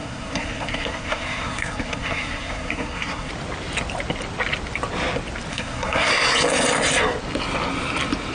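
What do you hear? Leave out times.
A person eating cup ramen noodles with a fork.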